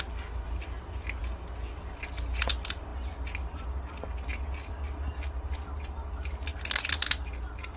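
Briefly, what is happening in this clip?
Prairie dog nibbling and crunching a piece of dry food held in its paws: quick runs of small crisp crunches, over a steady low hum.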